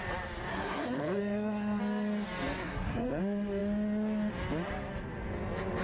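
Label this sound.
motorcycle engine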